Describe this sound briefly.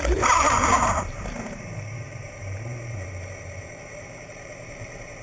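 Muffled low rumble and water rush heard through a GoPro's waterproof housing as it is pulled up through the sea, rising and falling in surges.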